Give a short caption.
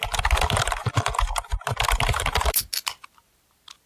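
Keyboard typing.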